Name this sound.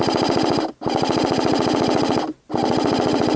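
airsoft gun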